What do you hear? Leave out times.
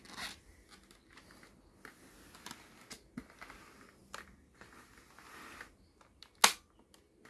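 Hard plastic parts of a toy transformation belt being handled: scattered small clicks, taps and rubbing as it is turned over and worked at.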